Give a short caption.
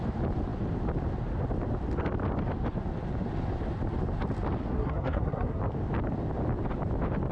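Wind buffeting the microphone of a camera on a road bike riding at about 25 mph: a steady, loud low rumble.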